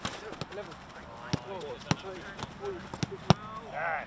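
Football being struck by players' boots in a quick one- and two-touch passing drill on grass: a run of sharp thuds about every half second, the loudest near the end, with players' shouts between.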